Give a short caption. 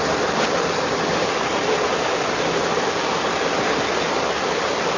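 Steady hiss-like background noise in a live broadcast's audio, heard through a laptop speaker.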